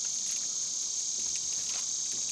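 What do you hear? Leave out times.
Steady, high-pitched chorus of insects from the surrounding woods, with a few faint clicks.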